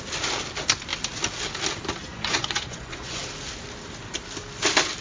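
Ice cubes clattering and a plastic bag crinkling as a gloved hand digs into bagged ice in a galley cart drawer: irregular sharp clinks and rustles, loudest about five seconds in, over a steady low hum.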